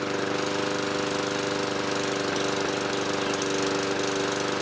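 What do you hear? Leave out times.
Walk-behind rotary lawn mower's small single-cylinder engine running steadily at a constant speed while the mower stands in place. The engine had been run on dish soap in place of oil and is blowing heavy smoke, which the owner assumes is soap working back through and burning off.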